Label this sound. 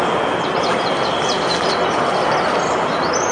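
birds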